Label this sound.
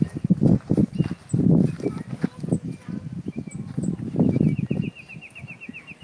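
horse hooves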